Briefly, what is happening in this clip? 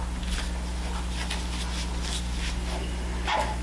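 Steady low hum of room tone, with a few short noises.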